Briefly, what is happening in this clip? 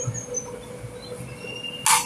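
Metal spoon clinking against a batter bowl and steel cake tin while thick cake batter is spooned in: a few light clinks.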